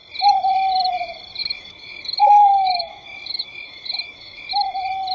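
Owl hooting three times, each a drawn-out hoot of about a second that falls slightly in pitch, over a steady background of insects chirring in a pulsing rhythm.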